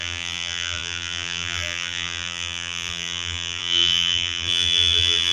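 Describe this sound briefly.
Background road traffic with vehicle horns honking.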